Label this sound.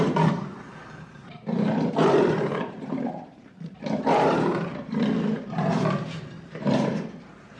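leopard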